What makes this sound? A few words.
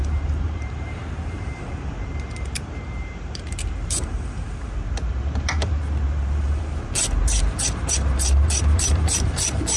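ratchet screwdriver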